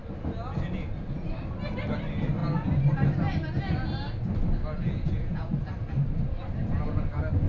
Tamsui District, New Taipei City - Tamsui Line (Taipei Metro)
from Zhuwei Station to Tamsui Station, Binaural recordings, Zoom H6+ Soundman OKM II